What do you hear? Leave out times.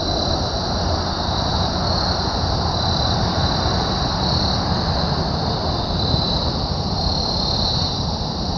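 Chorus of crickets trilling steadily.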